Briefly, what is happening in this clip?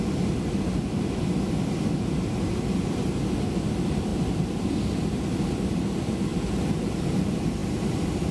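Steady cabin drone of a Boeing 737-800 in flight during descent, heard from a window seat beside the wing: the CFM56 turbofan's hum and the rush of air over the fuselage, low and even with no change in pitch.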